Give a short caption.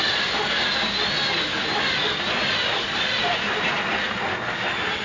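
Open-sided safari ride truck driving along its track.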